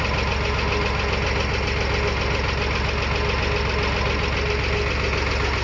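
Vintage Fendt Farmer 2 DE tractor's diesel engine running steadily with an even chug, heard from the driver's seat.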